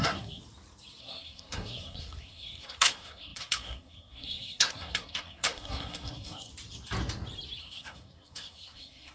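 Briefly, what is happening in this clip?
A radiator being worked by hand down into a steel radiator support: irregular knocks, bumps and short metal scrapes, with birds chirping in the background.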